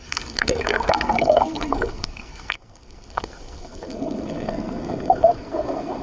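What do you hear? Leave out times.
Underwater sound on a freediver's action camera: muffled rushing and gurgling water, with a steady hum through most of it and scattered sharp clicks and knocks.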